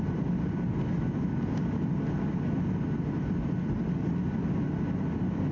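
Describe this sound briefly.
Cabin noise of a Boeing 737-800 taxiing: a steady rumble from its CFM56-7B engines, with a faint steady whine above it.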